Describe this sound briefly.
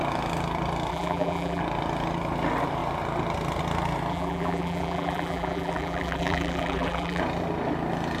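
Ram 3500 plow truck's engine running steadily at low revs.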